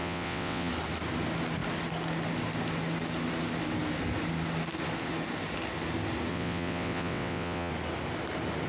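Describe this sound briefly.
A Shih Tzu chewing and tugging at a plastic snack wrapper, which makes irregular crinkles and sharp crackles.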